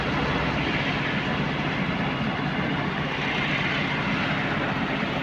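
Heavy diesel engine idling steadily, an even mechanical running noise with no change in level.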